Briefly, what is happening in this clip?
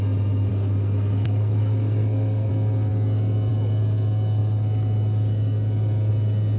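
Jet airliner's engines heard from inside the passenger cabin.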